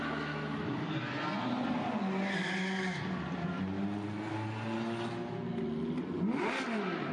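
Ferrari 458 Italia GT3 race cars' V8 engines at low pit-lane speed: a steady low note at first, then the revs rising and falling, with several quick sharp throttle blips near the end.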